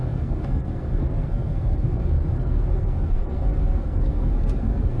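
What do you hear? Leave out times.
Low, steady rumble of a car driving slowly through town streets, with engine and tyre noise heard from inside the cabin.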